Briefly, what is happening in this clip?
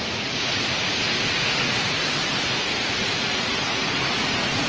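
A tall, narrow waterfall plunging into a pool: a steady rush of falling water.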